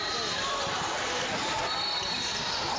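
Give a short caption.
Basketball game sound in a large gym: a ball bouncing on the hardwood court, a few short high squeaks of sneakers, and steady overlapping voices of players and spectators echoing in the hall.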